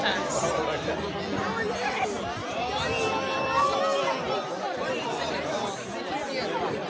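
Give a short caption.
A close crowd of children and adults talking over one another, many overlapping voices at once.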